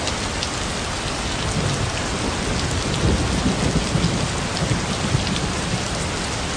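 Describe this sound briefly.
Heavy rain falling steadily, with thunder.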